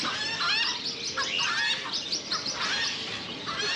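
Many small birds chirping at once, a dense chorus of short, overlapping calls that sweep up and down in pitch.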